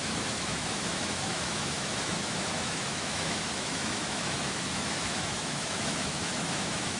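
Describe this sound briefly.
A waterfall in full flow, swollen with snowmelt, gives a steady, loud rush of falling water.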